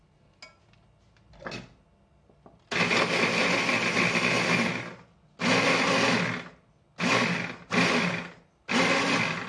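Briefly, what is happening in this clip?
MR DIY multi-functional hand blender's motor running on its mini chopper attachment, mincing raw meat.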